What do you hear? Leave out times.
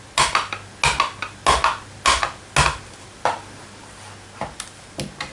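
An ink pad tapped repeatedly onto a rubber stamp to re-ink it.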